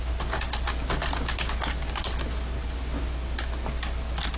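Typing on a computer keyboard: a quick run of keystrokes in the first half, then a few scattered keys.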